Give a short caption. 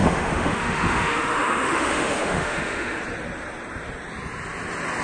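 Cars passing on a two-lane highway.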